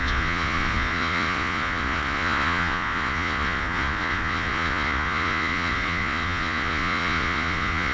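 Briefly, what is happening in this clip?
Wind rushing over the microphone of a camera mounted on a moving bicycle, with a low rumble of road noise underneath.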